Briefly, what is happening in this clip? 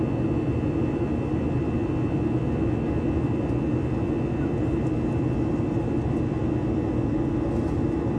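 Boeing 737 MAX jet engines and airflow heard from inside the passenger cabin: a loud, steady low rumble with a thin, steady high whine above it.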